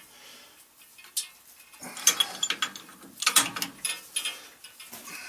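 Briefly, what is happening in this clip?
Wrench turning a brass boiler feed valve onto its threaded pipe.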